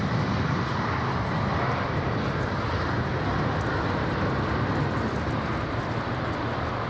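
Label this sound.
jet engine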